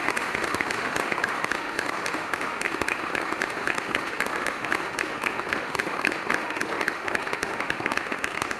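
Audience applauding: dense, steady clapping that dies away right at the end.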